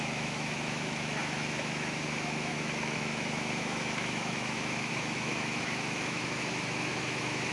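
Floodwater rushing steadily over the edge of a low river causeway, with a steady low drone beneath the rush.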